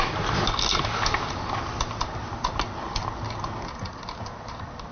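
Light irregular clicks and taps of metal bolts being handled and threaded in by hand, finger tight, several a second at first and thinning out towards the end.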